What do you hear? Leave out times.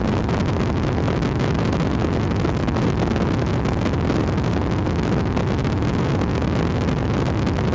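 Steady low rumble of an aircraft's engine noise, heard from on board while filming from the air, with no change in level.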